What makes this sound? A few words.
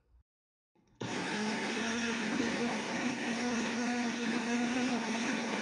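blender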